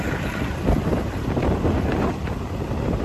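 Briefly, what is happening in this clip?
Wind rushing over a microphone held out of an open train window, over the steady running noise of a Taiwan Railways ordinary-class passenger carriage on the rails at speed.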